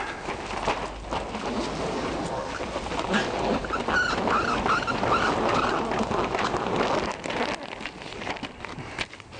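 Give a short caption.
Plastic sheeting over PVC hoops rustling and crinkling as it is handled and pulled down to close up the side of a cold frame.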